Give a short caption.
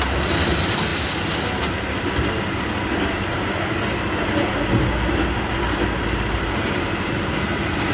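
Steady low rumble of an idling fire engine's diesel engine.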